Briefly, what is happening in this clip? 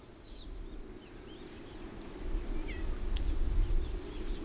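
Outdoor garden ambience: insects trilling steadily, with short pulsed chirps now and then and a few brief bird calls over a low rumble.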